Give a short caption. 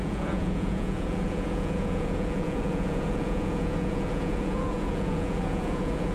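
Rice combine harvester's engine and machinery running steadily under load, heard from inside its cab, with a steady whine on top, while its grain-unloading auger empties grain into a truck.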